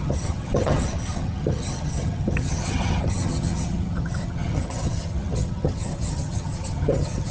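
Whiteboard marker writing on a whiteboard: short scattered squeaks and taps of the felt tip as the figures and letters are drawn, over a low steady hum.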